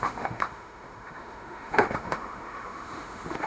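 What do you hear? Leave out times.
Fattening pigs under a water spray: a string of short grunts and knocks as they move about the pen.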